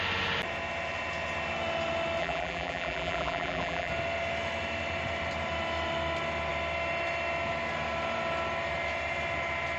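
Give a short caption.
Pezzolato S9000 hammer mill shredder running with the tractor and wheel loader engines: a steady machine drone with several steady whining tones.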